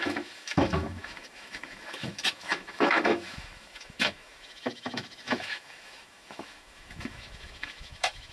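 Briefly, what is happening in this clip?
Scattered knocks, clunks and rustles of sacks and plastic buckets being handled.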